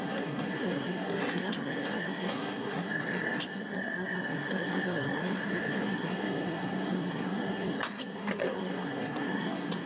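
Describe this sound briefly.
Long metal utensil stirring fried pork-fat cracklings in a steel stockpot of hot lard: a wet churning with scattered clinks against the pot.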